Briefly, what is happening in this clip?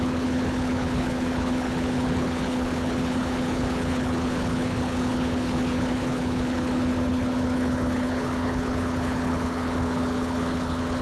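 V-6 aircraft-conversion engine running at full power and turning a propeller: a loud, steady drone.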